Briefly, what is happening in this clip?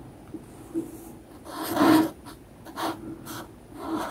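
Felt-tip marker writing on a paper card: a faint series of short, separate pen strokes as letters are drawn.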